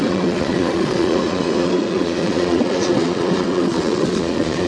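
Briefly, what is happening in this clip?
Freight train tank cars rolling past at close range: a steady, loud rumble of steel wheels on rail, with a few faint clicks from the wheels.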